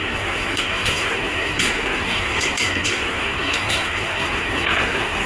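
A spoon clinking and tapping against a ceramic bowl while ghee is scooped out of it into a steel kadhai: a handful of short, sharp clicks at irregular intervals over a steady low hiss.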